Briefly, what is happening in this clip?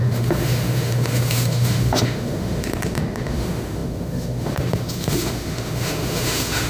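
Scattered small clicks and knocks of objects being handled.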